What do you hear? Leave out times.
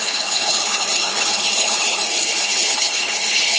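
Irregular strokes and knocks of hand work on a wooden board.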